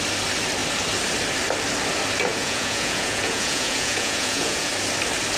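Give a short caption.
Pork kidney slices in a white-wine sauce sizzling and bubbling in a frying pan over a gas flame, with a steady hiss as the wine cooks off. A spatula stirring through the pan adds occasional small scraping clicks.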